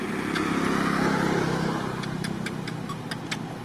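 A motor vehicle passing by, its engine swelling to a peak about a second in and fading away by the middle.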